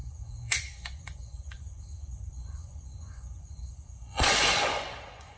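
Kel-Tec P17 .22 LR pistol firing a single shot about four seconds in, the crack trailing off in a short echo, with a second shot at the very end. Before the shot, one sharp click and a few lighter clicks from the pistol being handled.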